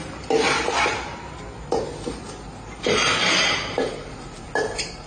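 Wooden spoon knocking and scraping against a metal bowl while chopped spinach is scraped out of it into a pot: about five sharp knocks with a short ring, and a rustling scrape a little past the middle.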